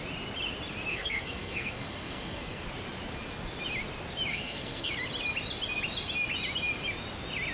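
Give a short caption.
Outdoor summer ambience: many short high bird chirps repeating throughout, over a steady thin high insect whine and an even background hiss.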